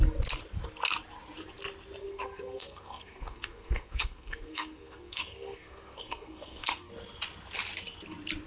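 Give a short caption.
Close-miked mouth sounds of eating steamed momo dumplings dipped in chutney: soft bites and wet chewing with many small sharp clicks and smacks, and a few low thumps.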